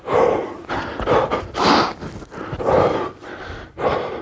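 A man breathing hard from exertion, with about five heavy breaths roughly one a second.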